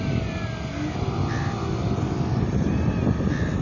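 Wind buffeting the microphone with the faint hum of the tow speedboat's engine, and a few short bird calls.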